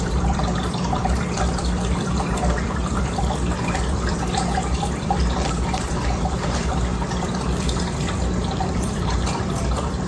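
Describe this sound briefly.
Aquarium air stone bubbling steadily, a fine stream of bubbles rising and popping at the water's surface, over a steady low hum.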